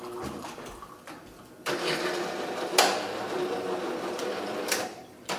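Capresso C1000 super-automatic espresso machine whirring mechanically after the shot is poured, starting about one and a half seconds in, with a few sharp clicks along the way. The sound is typical of the brew unit cycling at the end of a brew.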